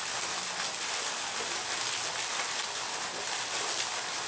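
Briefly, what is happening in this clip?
Ornamental pond fountain: a vertical jet of water falling back onto the pond's surface, making a steady, even splashing.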